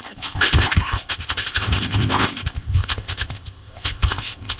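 Quick scratching and clicking as a computer power supply's circuit board is handled and lifted out of its metal case.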